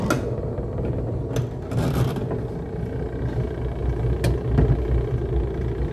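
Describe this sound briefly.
Sharp twin-tub washing machine's wash motor running steadily with a low hum, turning the pulsator smoothly after repair of a fault where it only hummed and would not turn.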